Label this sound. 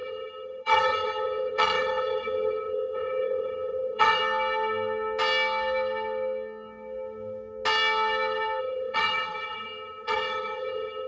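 church bell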